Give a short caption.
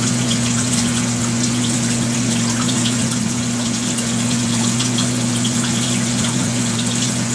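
Consul 16 kg (CWL16) top-load washing machine draining: the drain pump runs with a steady low hum while the wash water rushes out of the tub.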